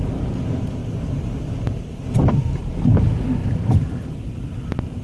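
Strong wind and rough surf making a steady low rumble, with three gusts buffeting the microphone near the middle and a few short sharp clicks.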